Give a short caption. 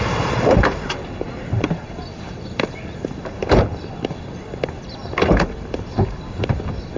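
A vintage car pulls up.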